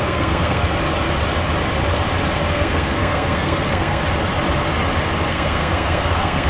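Steady low hum with a rushing noise, which cuts off abruptly near the end.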